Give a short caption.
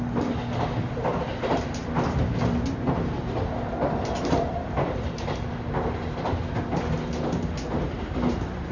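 Running noise inside a moving 783 series electric train: a steady rumble with a low hum, and frequent clicks and rattles from the rail joints and car body.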